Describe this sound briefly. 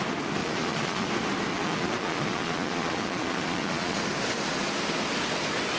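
Muddy flash-flood water rushing steadily across a street, with a steady engine hum underneath from a JCB backhoe loader working in the flow.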